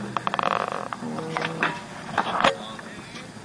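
Several sharp knocks and clacks, the loudest about two-thirds of the way in, with faint voices in between.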